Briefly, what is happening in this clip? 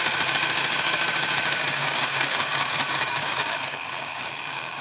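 A Hornby Railroad Midland Compound model locomotive's electric motor and gears whine while its driving wheels spin in place on the rails, slipping without moving the engine.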